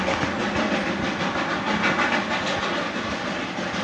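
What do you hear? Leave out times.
Darjeeling Himalayan Railway steam locomotive working, its exhaust chuffing in a fast, even beat.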